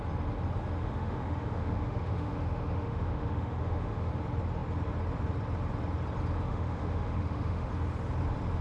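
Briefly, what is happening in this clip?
Tractor engine running steadily under way.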